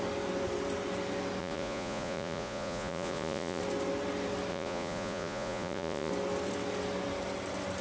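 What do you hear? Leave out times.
Riccar Vibrance Classic upright vacuum cleaner running on carpet, a steady motor hum with suction noise, pushed forward and pulled back.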